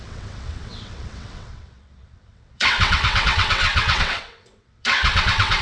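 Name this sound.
motorcycle starter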